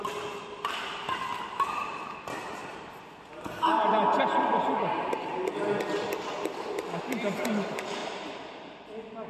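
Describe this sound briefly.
Badminton rally: repeated sharp racket strikes on a shuttlecock at irregular intervals, ringing in a large echoing hall, with players' voices in between.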